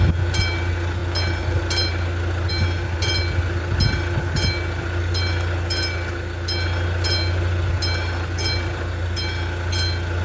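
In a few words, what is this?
crossing bell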